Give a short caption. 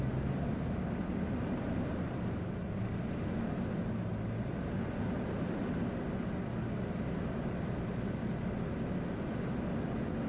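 A Nissan Frontier pickup's engine running steadily as the truck crawls through deep snow, a continuous low-pitched drone with no breaks.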